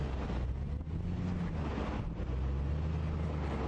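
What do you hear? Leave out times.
Jeep Grand Cherokee WJ's engine revving up and down over and over under load as it climbs loose dirt and sand off-road, with wind on the microphone.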